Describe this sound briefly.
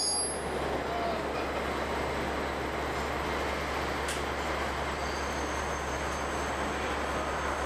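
NYC subway trains running through an underground station with a steady rumble.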